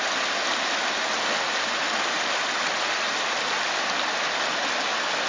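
Shallow river water running over a rocky riverbed, a steady, even rush of a riffle with no change in level.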